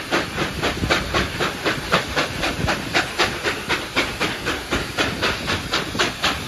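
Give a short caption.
Steam locomotive 3801, a NSWGR 38 class 4-6-2, working hard up a steep grade, its exhaust beating fast and evenly, heard from a carriage of the train it is hauling along with rail noise from the carriages.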